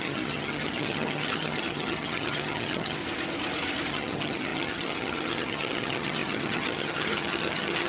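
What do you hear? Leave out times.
Il-14T's left Shvetsov ASh-82T fourteen-cylinder radial piston engine running steadily on a ground run.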